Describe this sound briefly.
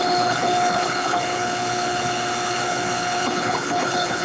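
Hydraulic forging press's pump motor running with a steady high whine as the press squeezes a hot steel billet.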